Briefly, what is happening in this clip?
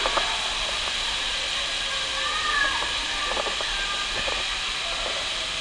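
Steady hiss of water cascading from a waterfall into a lazy river and splashing, with faint distant voices and a few short splashy knocks.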